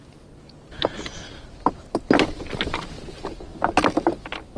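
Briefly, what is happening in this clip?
Loose rocks clattering and a PVC-pipe rod holder knocking against them as it is jammed in between the rocks.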